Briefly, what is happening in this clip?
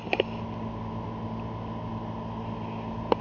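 Steady machine hum in a boat cabin, several fixed tones under a hiss.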